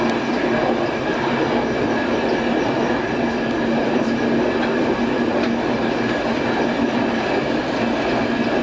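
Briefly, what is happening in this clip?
E14000 electric multiple unit running along the line, heard from inside its rear cab: wheels clattering on the track under a steady humming tone.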